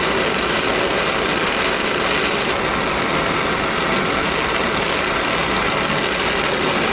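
Oxy-fuel torch flame hissing steadily as it heats a steel arrowhead held in locking pliers, bringing it toward cherry red for hardening.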